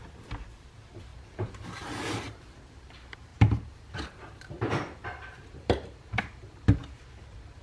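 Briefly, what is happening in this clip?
Scattered knocks, clicks and clatter of things being handled and set down on a kitchen counter, with a couple of short rushing noises and cupboard or door sounds.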